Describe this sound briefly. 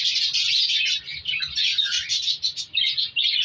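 Budgerigars chattering.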